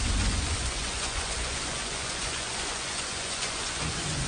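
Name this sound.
rain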